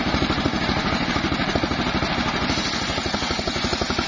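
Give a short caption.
Engine-driven table circular saw running steadily and ripping mahogany planks lengthwise. The blade's high cutting hiss comes and goes in several stretches as boards are fed through, over the constant drone of the engine.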